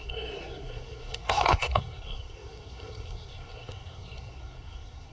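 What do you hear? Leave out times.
Climbing sounds picked up by a helmet camera: hands and climbing shoes scuffing and scraping on limestone, with rustling of clothing and gear.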